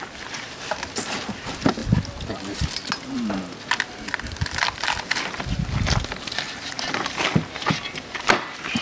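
Knives chopping and cutting through spit-roasted pork on cutting boards: scattered sharp knocks and clicks, the sharpest near the end, with faint voices behind.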